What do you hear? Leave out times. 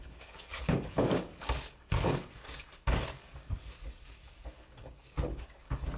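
Cloth rubbing on a stainless steel worktop during cleaning, with irregular knocks and scuffs from handling the spray bottle and items.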